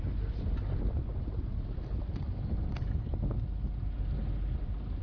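Wind buffeting the microphone aboard a boat: a steady low rumbling roar, with a few faint clicks or knocks, the clearest about three seconds in.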